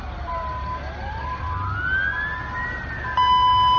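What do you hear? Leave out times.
Several emergency vehicle sirens wailing at once, their rising and falling glides overlapping.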